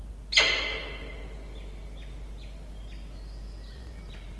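Peregrine falcon chicks giving faint, high begging cheeps, about two a second, as the adult feeds them. About half a second in, a sudden loud sharp sound with a short ringing tail stands out above them.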